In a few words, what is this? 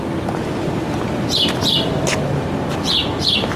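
bird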